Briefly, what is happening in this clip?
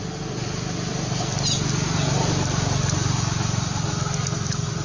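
Macaques on dry leaf litter: a few brief high-pitched squeaks.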